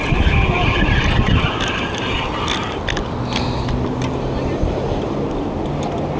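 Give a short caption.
Wind rumbling on the camera microphone over open water.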